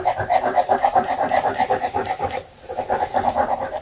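Tip of a Fabri-Tac glue squeeze bottle dabbed and dragged across paper as glue is dotted on: a faint, quick, even run of soft ticks and scratches that pauses briefly a little past halfway.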